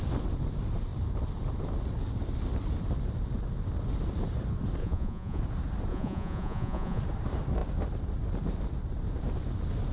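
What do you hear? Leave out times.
Steady wind buffeting the microphone: a loud, low, unbroken rush with no pauses.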